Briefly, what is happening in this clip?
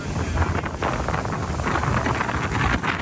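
Wind buffeting the microphone over the steady low drone of a speeding passenger boat's engines and the rush of its wake.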